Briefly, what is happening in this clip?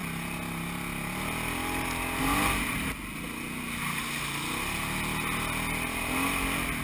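Side-by-side UTV engine running under load on an off-road trail, its pitch rising and falling again and again as the throttle is worked over the terrain.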